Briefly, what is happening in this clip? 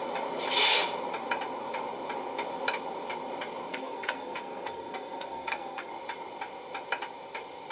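Class 60 diesel locomotive sound from a Howes DCC sound file, played through a model's small EM1 and bass-enhanced speakers.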